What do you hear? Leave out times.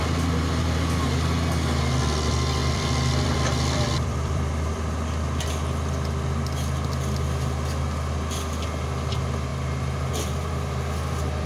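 Hitachi Zaxis 350 excavator's diesel engine running steadily with a deep, even hum.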